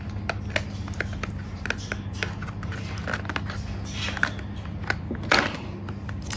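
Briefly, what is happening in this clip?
Hands handling and opening a small white cardboard box: light scraping and tapping of the card.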